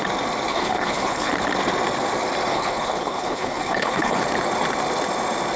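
Steady road and engine noise of a car driving at road speed, heard from inside the vehicle, with a few light knocks or ticks now and then.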